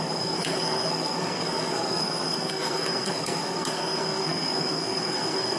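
Bridgeport Romi EZ Path S CNC lathe running with its spindle on and no cut being made: a steady hum with a thin high whine. A few light clicks come through about a second in and again near four seconds.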